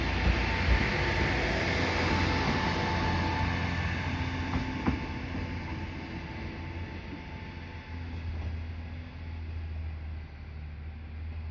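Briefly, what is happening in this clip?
KiHa 47 diesel railcar engines: one two-car set pulls away from the platform.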